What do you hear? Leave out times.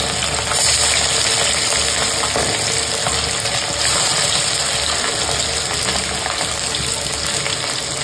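Coated rohu fish pieces sizzling as they deep-fry in hot oil in a kadai. The sizzle flares up several times as more pieces are dropped in, with a few sharp clicks.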